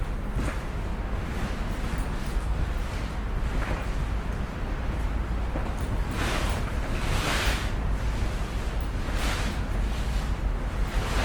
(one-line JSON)
{"title": "Schillig, Wangerland - wind and sea in a tent", "date": "2014-09-13 16:50:00", "description": "empty tent at the beach, wind and sea sounds heard within\n(Sony PCM D50, DPA4060)", "latitude": "53.71", "longitude": "8.03", "altitude": "1", "timezone": "Europe/Berlin"}